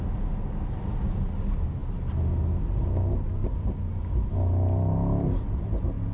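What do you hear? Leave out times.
Mercedes-AMG 4.0-litre V8 biturbo engine of an SL55 running steadily while driving.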